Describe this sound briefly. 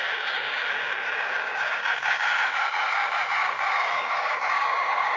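BlitzWolf BW-CMM2 espresso machine's steam wand hissing.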